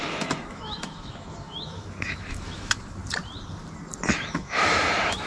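Birds chirping in short, separate calls over scattered clicks, with a couple of brief rustling noises about four and five seconds in.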